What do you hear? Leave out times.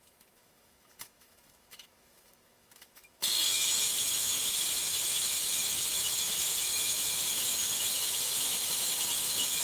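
A few clicks and knocks of handling.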